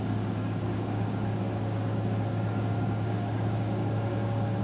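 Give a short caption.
Samsung WW10H9600EW front-loading washing machine spinning at high speed.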